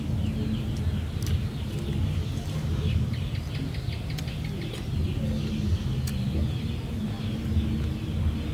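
Outdoor garden ambience: birds chirping over a steady low hum, with a few sharp clicks about one and a half, four, and six seconds in.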